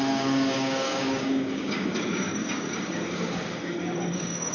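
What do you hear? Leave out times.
Freight train of petroleum tank wagons rolling past, with steel wheels squealing on the rails over a steady rumble.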